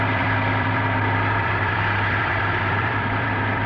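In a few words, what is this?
combine harvester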